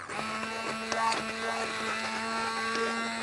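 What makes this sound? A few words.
immersion blender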